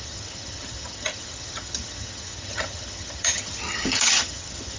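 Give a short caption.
Small metallic clicks and ticks as the set screws on a stepper motor's shaft coupling are tightened by hand, alternating between the two screws.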